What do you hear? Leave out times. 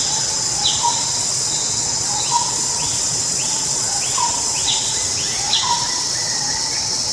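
Steady high-pitched drone of insects.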